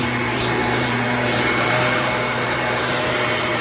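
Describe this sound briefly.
Backpack leaf blower running steadily: a constant engine hum under a broad rush of air.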